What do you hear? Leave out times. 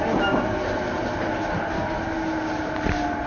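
Running sound of a JR East E233-series electric train slowing down: several whining tones from the traction motors fall steadily in pitch as it brakes for a station.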